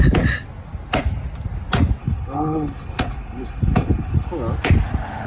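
A sneaker being knocked against a wooden sleeper beam: a clatter as it is picked up, then five sharp knocks a little under a second apart.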